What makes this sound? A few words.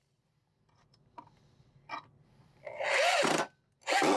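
power drill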